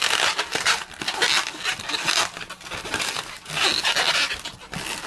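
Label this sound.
balloons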